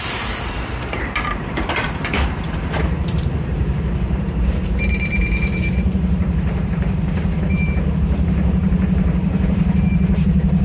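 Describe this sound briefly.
Bus interior sounds.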